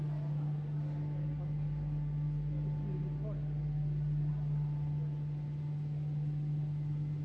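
A steady low mechanical hum from the cable car station's machinery as the gondolas run through the boarding platform, with faint voices about two and a half to three and a half seconds in.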